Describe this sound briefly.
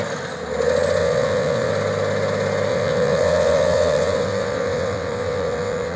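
Cat 970F wheel loader's diesel engine running as the machine drives, with a steady whine throughout.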